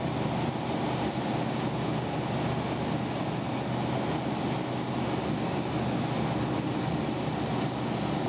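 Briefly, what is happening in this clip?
Steady engine and propeller noise with rushing air, heard inside the cockpit of an Aeroprakt A22 Foxbat microlight on final approach.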